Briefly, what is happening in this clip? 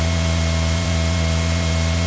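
Steady low hum with a few faint constant higher tones over a light hiss, unchanging throughout, with no other sound.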